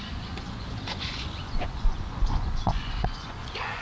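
Handling noise on an Azden SGM-2X shotgun/stereo microphone picked up by the microphone itself: a few soft knocks, then two sharp clicks about three seconds in as its low-cut filter switch is flipped.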